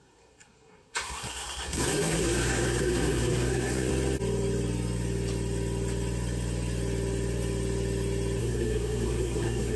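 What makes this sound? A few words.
car engine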